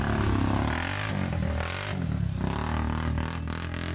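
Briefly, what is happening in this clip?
Mud-tire ATV engine revving up and down as it churns through deep mud.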